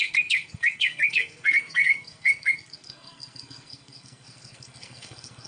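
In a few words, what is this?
leafbird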